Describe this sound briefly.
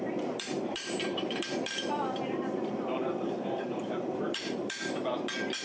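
Farrier's hammer striking a hand-held punch set on a steel horseshoe over an anvil.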